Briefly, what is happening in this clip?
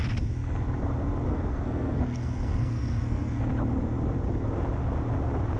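Motorcycle engine running steadily while riding, heard from the bike itself over rushing wind noise; the engine note wavers a little with the throttle.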